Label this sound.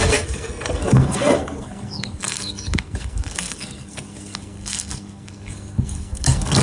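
bread knife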